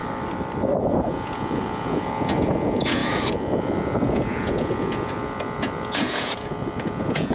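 Packaged AC unit running with a steady hum and a rough, rattling drone from its three-phase compressor, which is running backwards out of phase and not pumping. Two short hissing bursts come about two and a half and five and a half seconds in.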